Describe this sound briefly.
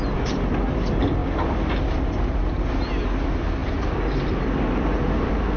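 Charter fishing boat's engine running steadily, a deep even rumble under the deck.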